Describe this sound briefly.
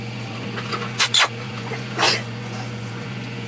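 Young Šarplaninac puppies squeaking and yelping in play.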